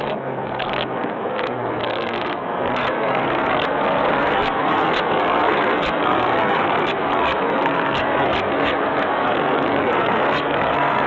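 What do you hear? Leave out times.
Engine of an R/C model airplane running steadily, heard loud from a camera mounted on the plane in flight and mixed with wind rushing over the microphone.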